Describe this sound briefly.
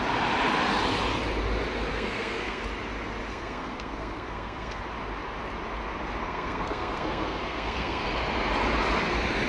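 Road traffic passing.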